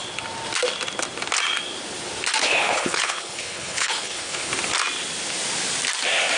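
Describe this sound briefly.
Blaze Storm toy foam-dart pistol being fired at targets.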